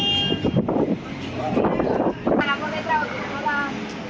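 Outdoor street sound with people talking, opening with a short steady horn-like toot that lasts under a second. About two and a half seconds in, the sound changes abruptly to a quieter background with a string of short chirps.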